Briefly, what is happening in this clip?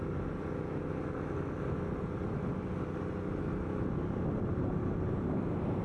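Motorcycle engine running steadily at highway cruising speed under a constant rush of wind.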